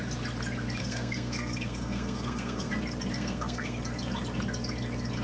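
Aquarium water bubbling, heard as many small scattered drips and ticks from a stream of fine bubbles. A steady low hum runs underneath.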